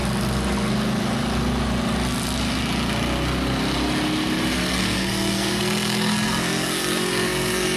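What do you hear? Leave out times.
Ford pickup's engine at full throttle pulling a weight-transfer sled, rising slowly in pitch as it works down the track.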